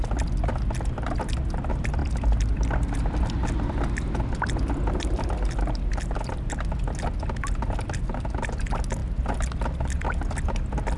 M. Valančiaus g., Kaunas, Lithuania - Melting ice dripping
Melting ice dripping from a windowsill of a semi-abandoned industrial building. Recorded with ZOOM H5.